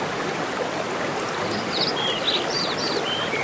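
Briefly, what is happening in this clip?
Steady running water of a rocky mountain stream and small waterfall, with rain falling on the pool.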